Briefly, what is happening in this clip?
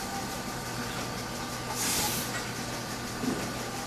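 Milking-robot equipment in a dairy barn.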